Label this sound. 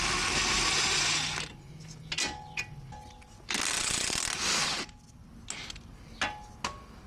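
impact wrench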